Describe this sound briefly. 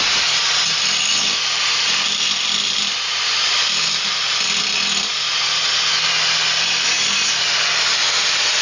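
Angle grinder running and grinding steel, a steady motor hum under a loud grinding rasp.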